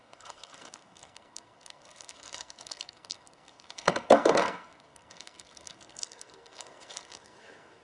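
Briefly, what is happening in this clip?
A plastic bag and paper wrapping crinkle and rustle as they are handled and pulled off a clear plastic part, in irregular crackles.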